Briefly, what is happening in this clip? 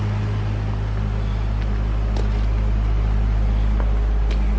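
An engine idling steadily, a low even hum that does not change, with a few faint clicks over it.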